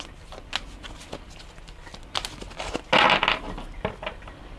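Oracle cards handled and shuffled by hand: scattered soft card clicks and rustles, with one louder burst of card rustling a little past halfway.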